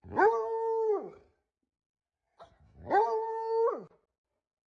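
A black-and-tan hound howling twice. Each howl is about a second long: a quick rise, a held steady note, then a falling tail.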